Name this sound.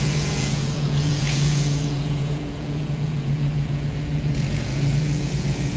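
lawn mower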